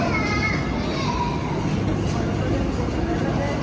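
Voices: a short pitched vocal sound in the first second, then fainter children's voices over a steady background noise, with no clear words.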